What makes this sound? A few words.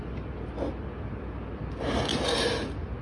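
pan lid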